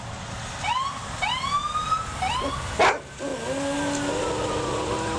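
Golden retriever howling in imitation of a siren: three short rising howls, then one long, steady howl that falls away at its end. A single sharp click sounds about two and a half seconds in.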